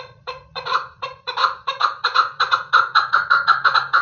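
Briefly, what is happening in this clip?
Female chukar partridge calling.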